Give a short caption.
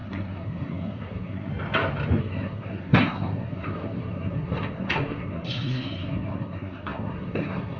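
Kobelco hydraulic excavator's diesel engine running steadily under load while it digs.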